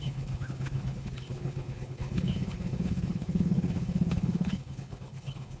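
Game-drive vehicle's engine idling with a steady low hum. A louder low drone swells in from about two seconds to nearly five, and again at the very end. Faint bird chirps sound now and then.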